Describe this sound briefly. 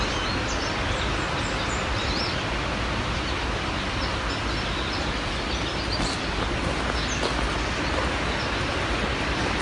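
Woodland ambience.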